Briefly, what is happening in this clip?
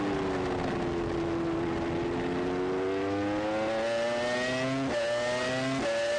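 Red Bull Formula One showcar's V8 engine accelerating away through a quick series of upshifts, the pitch climbing and dropping back at each gear change.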